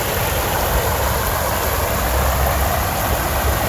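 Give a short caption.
Small waterfall pouring down a concrete channel into a pond: a steady rush of falling, splashing water.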